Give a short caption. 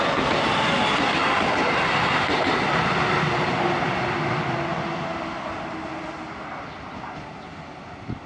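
A Shin-Keisei electric commuter train passing close by on the track.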